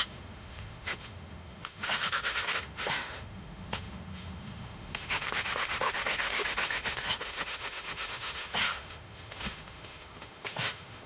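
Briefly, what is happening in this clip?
A long knife chopping and scraping at the base of a bamboo shoot in dry bamboo leaf litter: a few sharp knocks early.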